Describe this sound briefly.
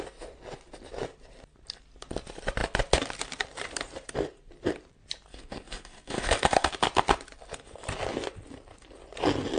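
Crunchy biting and chewing of frozen shaved ice.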